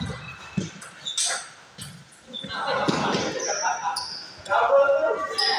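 Table tennis ball clicking off bats and the table a few times, with people talking in the hall.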